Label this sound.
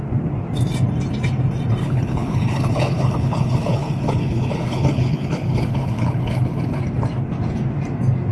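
liquid pouring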